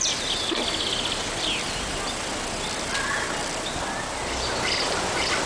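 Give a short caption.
Songbirds singing.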